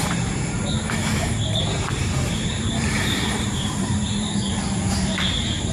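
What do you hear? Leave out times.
Garden ambience of insects, likely crickets.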